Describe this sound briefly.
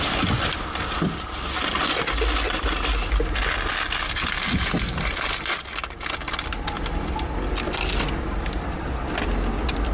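Paper food bag and plastic bag rustling and crinkling as they are handled, over a low rumble that comes and goes.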